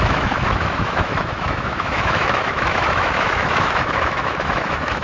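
Strong storm wind buffeting the microphone, over the rush of heavy surf breaking; the surf swells about halfway through.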